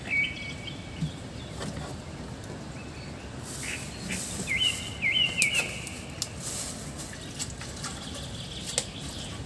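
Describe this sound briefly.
Birds chirping in short, quick series several times over a steady low outdoor rumble, with small snaps and rustles of vegetable stems being picked apart by hand.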